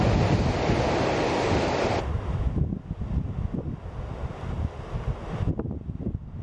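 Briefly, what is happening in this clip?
Strong wind buffeting the microphone.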